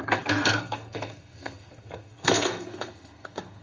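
Metal clicks and clattering knocks of an aluminium pressure cooker's lid and weight being worked open after cooking, loudest just after the start and again about two and a half seconds in.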